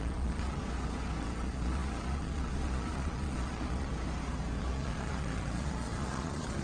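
Dodge Caliber SRT-4's turbocharged 2.4-litre four-cylinder idling steadily, heard from inside the cabin, on its first start with a newly fitted Precision 6266 turbo and no new tune yet.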